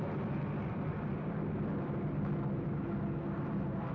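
Steady drone of piston aircraft engines, even in level throughout.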